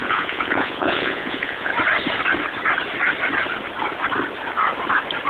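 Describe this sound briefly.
A harrier hound and a pitbull mix playing: a faint, rapid string of short, irregular dog noises.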